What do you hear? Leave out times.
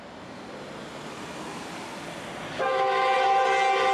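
NYS&W SD60 diesel freight locomotive approaching, its rumble growing louder.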